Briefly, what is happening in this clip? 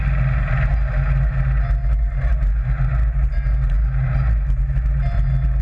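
Sand rail dune buggy driving along, its engine running steadily with a strong low rumble.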